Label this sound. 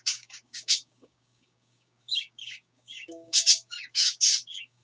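parakeet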